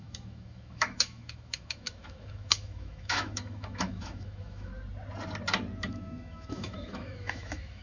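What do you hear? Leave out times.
Socket wrench and long steel bar working the cylinder-head nuts of a single-cylinder diesel engine: irregular metal clicks and clinks as the socket is fitted and turned.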